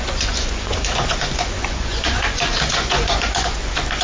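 Computer keyboard typing: a run of irregular keystrokes, busier in the second half, over a steady low hum.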